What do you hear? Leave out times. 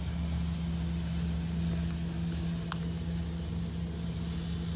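Street sweeper truck's engine running with a steady low drone as it moves off along the street.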